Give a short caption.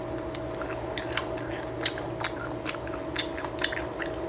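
A person chewing batter-fried coconut worms (palm weevil larvae).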